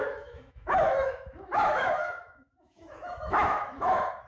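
Dogs giving loud, excited barks and yelps in a string of short calls, the sound of dogs overjoyed to greet their returning owner.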